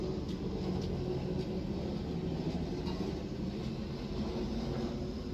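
A 5–6 tonne double-drum road roller compacting an aggregate base, its engine running with a steady low rumble.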